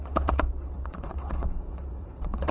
Sound effects > Objects / House appliances
COMCam-Blue Snowball Microphone, CU Canon DL 9000, Focus Lens, In, Out Nicholas Judy TDC
A Canon DL-9000 focus lens zooming in and out.
Blue-brand, foley, out, zoom, camera, Blue-Snowball, canon, dl-9000, focus-lens, lens, focus